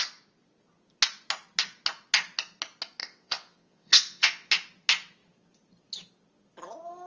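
African grey parrot making a quick run of sharp, hard clicks, about three or four a second, while its head is down in its food bowl. A short pitched call from the parrot follows near the end.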